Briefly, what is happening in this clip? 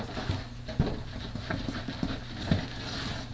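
A spatula folding a thick meringue and flour mixture in a stainless steel bowl: soft, irregular scraping with light knocks of the spatula against the bowl.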